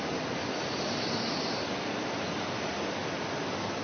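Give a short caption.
Steady outdoor rushing noise, even and unbroken.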